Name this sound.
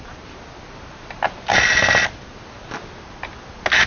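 electric screwdriver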